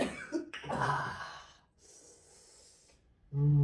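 A person draws a sharp, noisy breath in and then lets out a long breath, with a short hummed 'mm' near the end.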